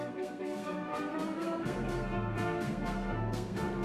Musikwissenschaft, Karl-Schönherr-Straße, Innsbruck, Österreich - Blasmusikkapelle Mariahilf/St. Nikolaus im Canesianum Teil 4
Canesianum Blasmusikkapelle Mariahilf/St. Nikolaus, vogelweide, waltherpark, st. Nikolaus, mariahilf, innsbruck, stadtpotentiale 2017, bird lab, mapping waltherpark realities, kulturverein vogelweide
Innsbruck, Austria, 19 May 2018